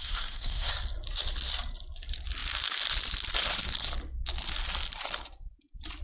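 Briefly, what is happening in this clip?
Crunchy bingsu slime, its tiny plastic beads crackling densely as it is squeezed and worked in the hands, with a few brief pauses.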